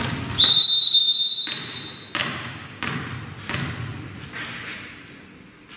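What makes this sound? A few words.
volleyball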